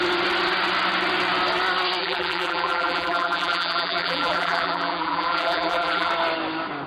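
Drift car's engine held high in the revs at a fairly steady pitch while the car slides sideways with its rear tyres spinning and smoking; the note dips briefly near the end.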